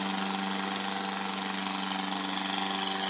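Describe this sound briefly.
Antique tractor engine pulling a weight-transfer sled under load.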